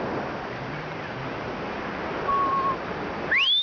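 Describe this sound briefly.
Person whistling in flight under a paraglider, over a steady rush of airflow on the microphone.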